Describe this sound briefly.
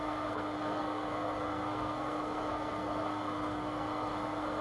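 Steady mechanical hum like an idling engine, with one constant tone.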